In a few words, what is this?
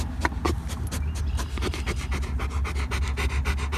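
dog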